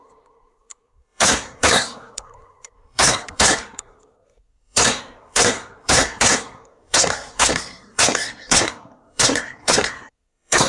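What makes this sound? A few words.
rifle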